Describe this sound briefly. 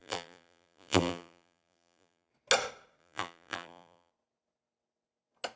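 Wera Joker steel spanner knocking and clinking against a rusty bolt head and steel bracket as it is taken off and fitted again.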